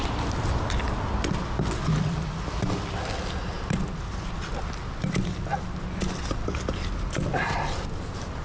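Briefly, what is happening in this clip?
Irregular heavy knocks and clunks, about a dozen, as a big, old, crusty metal object is hauled out of the canal on a fishing magnet, over a steady low rumble.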